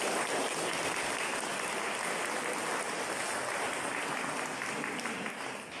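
Audience applauding, a dense steady patter of many hands clapping that thins out near the end.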